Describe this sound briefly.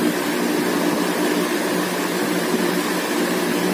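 A steady mechanical hum with a hiss over it, level and unchanging, with a few even low tones in it.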